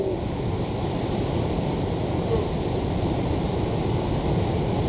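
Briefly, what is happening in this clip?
Breaking surf heard as a loud, steady rushing noise that barely rises or falls.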